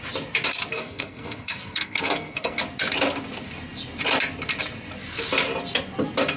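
An open-end wrench clinking against a bolt and the timing-end metal of a Mitsubishi 4D56 engine as it is worked back and forth on the bolt: a run of sharp, irregular metal clicks and clinks.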